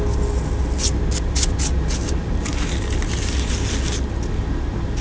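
Paper flowers and card embellishments being handled and pressed into place: soft paper rustles and small scattered clicks over a steady low hum.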